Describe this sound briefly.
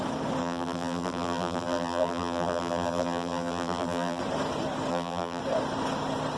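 Fire engine's diesel engine running steadily, a constant hum under a noisy background.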